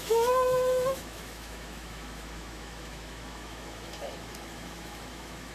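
A woman's short held exclamation of delight, steady in pitch and rising slightly at its end, under a second long, about half a second in. After it there is only the steady hum and hiss of a running electric fan.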